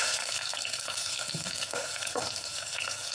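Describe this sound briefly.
Mustard oil sizzling and crackling in a hot stainless steel frying pan, with scattered sharp pops.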